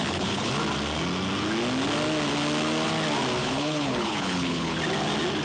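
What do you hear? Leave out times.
Several demolition derby cars' engines revving up and down over and over at the same time, loud and without a break.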